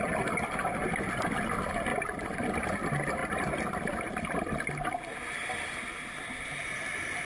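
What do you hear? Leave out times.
Underwater gurgling and rushing of scuba divers' exhaled regulator bubbles, heard through a camera housing. It comes in long loud spells that stop and start abruptly.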